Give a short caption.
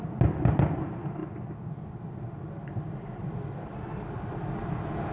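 Fireworks finale.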